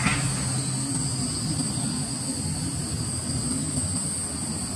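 A chorus of tropical insects drones steadily at two high pitches, with a low rumble underneath.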